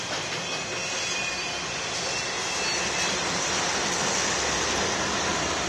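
Rear distributed-power locomotives of a double-stack container train, a GE Dash 9-44CW and an ES44DC, passing close by. Their diesel engines run under the steady loud noise of steel wheels on the rail.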